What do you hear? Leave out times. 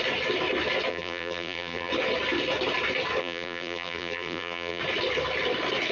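Steady running or splashing water, an even rushing hiss with small sharp ticks scattered through it.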